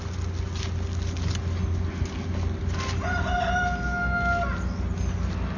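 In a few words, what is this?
rooster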